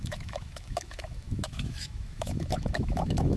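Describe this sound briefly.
Raw eggs being beaten with a spoon in a stainless steel bowl.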